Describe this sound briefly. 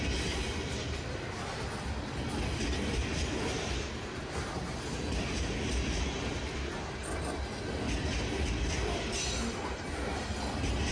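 Freight train of loaded woodchip hopper cars rolling past close by: a steady low rumble of steel wheels on the rails with irregular clickety-clack as the wheels cross rail joints.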